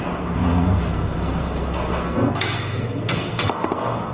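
A steady background hum, then a few sharp knocks and clinks of plates and crockery being set down on a table, a little past the middle.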